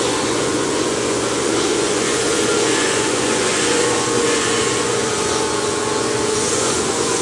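Electric potter's wheel running with a steady motor hum and buzz as it spins a large stoneware pot.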